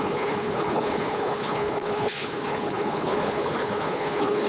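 Running noise inside the driver's cab of a historic SBB electric train climbing a mountain grade: a steady rumble and hiss with a steady whine through it. A single short, sharp click a little over two seconds in.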